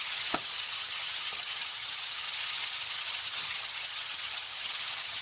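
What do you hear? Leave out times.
A New York strip steak frying in a nonstick pan with diced tomato and a little sauce, a steady sizzle.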